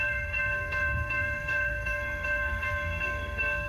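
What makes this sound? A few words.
crossing bell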